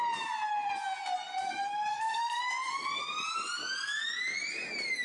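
Police car siren sounding a slow wail. The pitch dips, climbs steadily for about three seconds to a high peak, then falls again.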